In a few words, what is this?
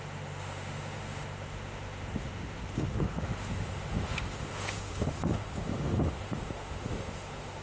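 excavator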